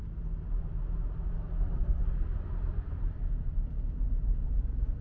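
Road and engine noise inside the cabin of a 5th-generation Toyota 4Runner driving onto the interstate: a steady low rumble that swells slightly about two seconds in.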